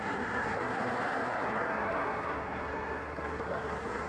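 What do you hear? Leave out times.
Steady rush of road traffic and moving air heard from a cyclist's helmet-mounted camera, with car and van engines in slow traffic.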